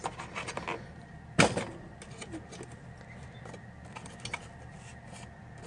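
Light handling clicks and knocks around a refrigerator's compressor assembly: a few small clicks, then one sharp knock about one and a half seconds in and a few fainter ticks, over a low steady hum.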